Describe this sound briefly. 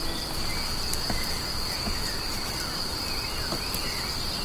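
A knife cutting a fresh hazel stick at its base.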